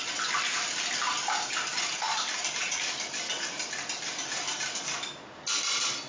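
Wire whisk beating eggs and milk in a stainless steel bowl: fast, even clinking of the wires against the metal, stopping about four and a half seconds in, followed by one brief louder clink about five and a half seconds in.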